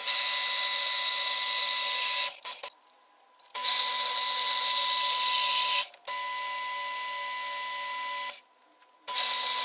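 Metal lathe running while turning a trapezoidal-threaded lead screw: a steady whine over a hiss. The sound comes in four stretches that each start and stop abruptly, with short gaps between, and the third stretch is quieter than the others.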